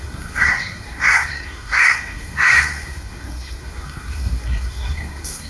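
A crow cawing four times, the caws short and evenly spaced about two-thirds of a second apart.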